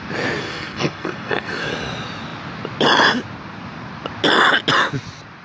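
A person clearing their throat and coughing, with two loud coughs about a second and a half apart in the middle.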